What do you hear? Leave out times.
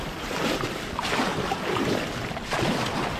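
Kayak paddle strokes splashing while shallow broken surf washes around the hull, with wind on the microphone.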